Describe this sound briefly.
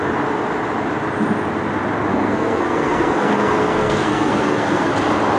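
Class 350 Desiro electric multiple unit pulling away.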